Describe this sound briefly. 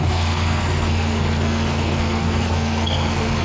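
Carpet extraction wand pulling water out of carpet: a steady suction hiss over the constant hum of the extraction machine.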